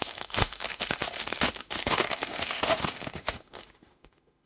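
Foil trading-card pack being torn open and crinkled by hand: a dense crackling with sharp clicks that dies away about three and a half seconds in.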